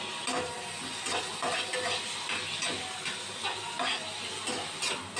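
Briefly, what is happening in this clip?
Metal spatula scraping and tapping against a metal kadai in quick, sharp strokes while stirring paste and chopped green chillies.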